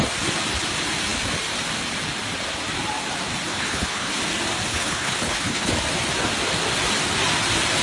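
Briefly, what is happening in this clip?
Typhoon wind and driving rain making a loud, steady rushing noise, with occasional low thumps of gusts hitting the microphone.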